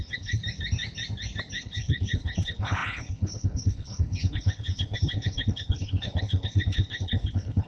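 A fast, even series of short high chirps, about five a second, with a brief break about three seconds in where a short hiss sounds, then the chirping resumes.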